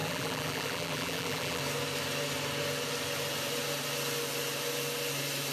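Personal blender running steadily, its cup held pressed down on the motor base, blending a protein shake with a frozen banana.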